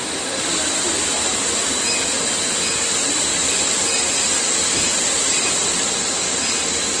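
Steady whooshing hiss with a faint high whine from machinery running, such as the cooling fan of an electrical unit.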